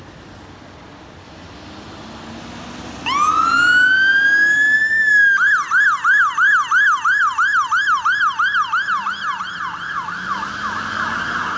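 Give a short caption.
London Fire Brigade Mercedes fire engine turning out.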